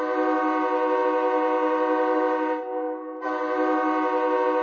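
A horn sounding a steady chord of several notes, held long. It sags briefly about two and a half seconds in, then swells back and carries on.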